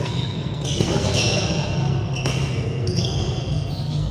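Court shoes squeaking on a badminton court floor: a string of short, high-pitched squeaks, with a few sharp knocks among them.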